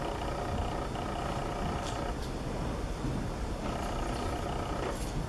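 Steady background hum and hiss of the room between spoken passages, with a few faint clicks.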